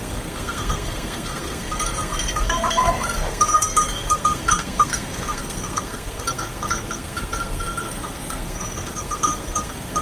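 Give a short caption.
Hunting dogs baying in the distance, with short, repeated cries that bend in pitch, over a faint tinkling like the bells worn by hunting dogs.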